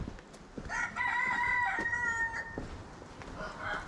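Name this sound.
rooster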